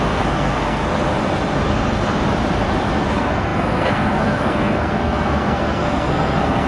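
Steady outdoor rumble and hiss of background industrial noise, even throughout with no distinct events.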